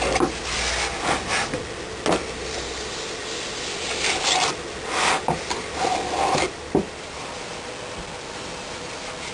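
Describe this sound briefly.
Flat steel spatula scraping across packed casting sand in a wooden moulding flask, striking it off level, with irregular knocks against the wooden frame.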